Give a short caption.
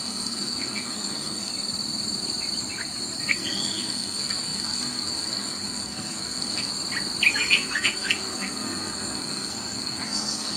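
Steady, high-pitched drone of insects such as crickets or cicadas.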